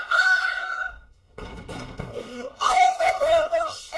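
A man screaming and yelling in excitement, wordless and high-pitched: one long held cry, a short break about one and a half seconds in, then a run of wavering whoops near the end.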